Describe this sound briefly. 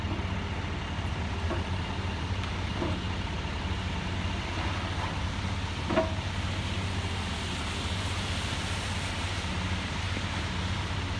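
Diesel engine of a Liebherr 954 long-reach demolition excavator running with a steady low drone. Scattered knocks from the grapple working on the building.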